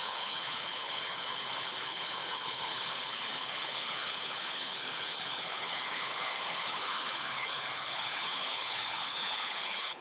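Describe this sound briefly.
Snik 10 hp electric chainsaw mill ripping a pine log lengthwise: the electric motor and chain run steadily under load, with several high tones over the cutting noise.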